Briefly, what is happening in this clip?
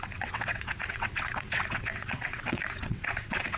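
Labrador-mix dog licking foam off a hand.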